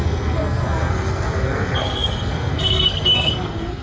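Busy street traffic: a steady rumble of passing engines, with a vehicle horn honking twice in quick succession near the end.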